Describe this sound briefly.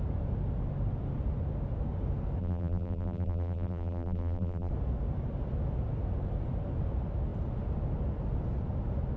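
Inside the cab of a 2021 MAN TGX 18.470 truck at cruising speed: the six-cylinder diesel's steady low drone mixed with road and tyre noise.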